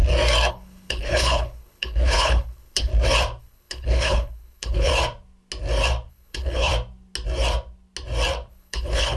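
Hand file rasping across the spine of an Old Hickory steel knife clamped in a vise, about eleven strokes at roughly one a second, all filed in one direction. The filing squares the spine to a 90-degree edge and raises a burr for scraping a ferro rod.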